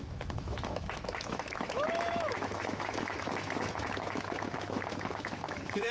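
Crowd applauding with many hands clapping outdoors, building up after about a second. A single short voice call rises and falls about one and a half seconds in.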